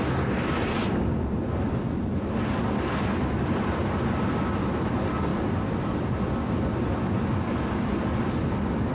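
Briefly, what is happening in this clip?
Inside an express coach at highway speed: a steady low drone of engine and tyres on the road.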